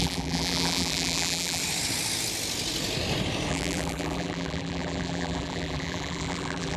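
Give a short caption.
Street traffic noise.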